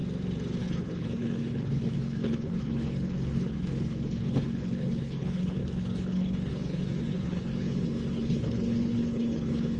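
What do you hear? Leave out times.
Walk-behind rotary lawn mower engine running steadily while cutting slightly overgrown grass.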